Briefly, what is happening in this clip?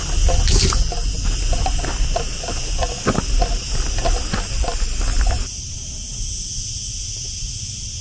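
Steady high-pitched chorus of insects in dry summer grassland.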